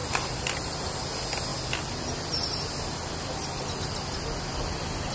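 Outdoor ambience by the nest: a steady high-pitched insect drone, with two short high chirps about two and a half and three and a half seconds in and a faint click just under half a second in.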